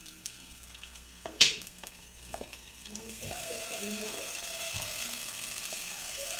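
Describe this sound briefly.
Garlic and tomatoes sautéing in hot oil in a pan, sizzling as they are stirred.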